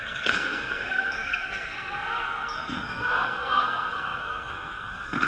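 Echoing sports-hall ambience of a team game in progress: distant players' voices and footfalls on the wooden court, with two louder sudden bursts about half a second and five and a half seconds in.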